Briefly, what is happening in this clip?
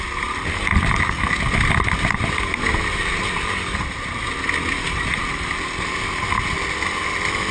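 Yamaha trail motorcycle's engine running steadily as it rides a rough, muddy track.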